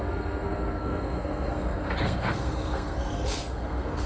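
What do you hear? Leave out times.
WRA-class diesel freight locomotives passing close, engines running with a steady low hum and rail noise.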